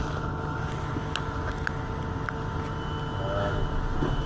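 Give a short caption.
Irizar i2e battery-electric bus standing at a stop.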